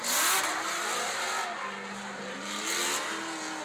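Drift cars' engines revving as they slide in tandem, pitch rising and falling and held steady for a second or so midway, with tyre noise.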